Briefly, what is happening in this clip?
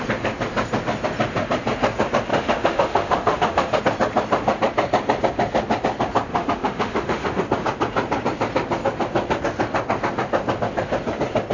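Steam locomotive working hard, its exhaust chuffing in a rapid, even rhythm as it hauls a train.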